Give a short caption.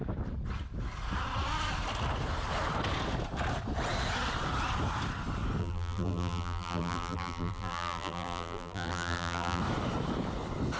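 Steady rushing rumble of movement along a wooden boardwalk, with wind on the microphone.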